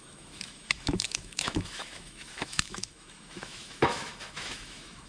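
A run of irregular snaps, crackles and knocks over a low rustle, the loudest a single sharp knock a little past three and a half seconds in.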